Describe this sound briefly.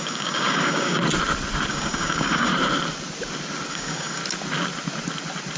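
A cast with a fishing rod and reel.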